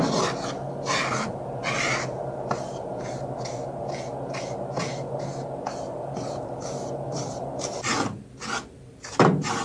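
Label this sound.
spoon scraping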